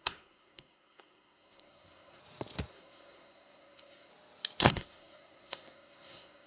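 A few scattered clicks and knocks from the recording phone being handled, the loudest just before five seconds in, over a faint hiss.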